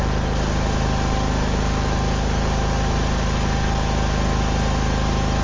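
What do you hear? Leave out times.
Steel Green sprayer-spreader's Briggs & Stratton Vanguard 21 hp V-twin engine running at a steady, even speed.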